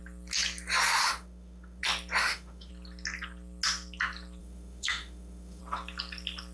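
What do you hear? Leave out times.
Close-up eating sounds of spaghetti: wet mouth smacks and clicks scattered through.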